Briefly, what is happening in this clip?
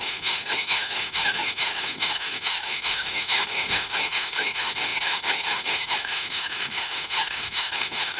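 A wide-bladed butcher's knife being sharpened on a whetstone.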